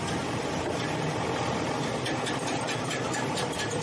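A steady mechanical hum, with a quick run of light clicks and knocks in the second half as lead-acid battery plate groups are set into the plastic cells of a battery case.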